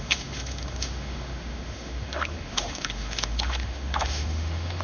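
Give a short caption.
Shallow river water trickling, with a scatter of small, sharp splashes as a Japanese chin wades through it, over a steady low rumble.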